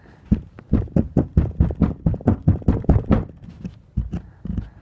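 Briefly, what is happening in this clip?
Screwdriver tip chipping at a plaster excavation-kit block.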